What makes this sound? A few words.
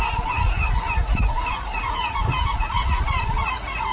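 gull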